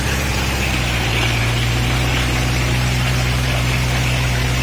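Kubota MU4501 tractor's four-cylinder diesel engine running steadily while driving, its note shifting slightly about a second in, over a steady hiss of the wheels splashing through mud and water.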